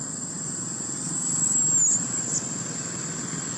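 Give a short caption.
Insects droning steadily at one high pitch over a low, even outdoor background.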